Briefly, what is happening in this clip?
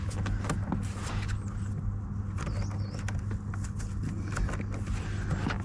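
Gloved hands working plastic wiring connectors and harness cables under a car seat: scattered clicks and rustles over a steady low hum.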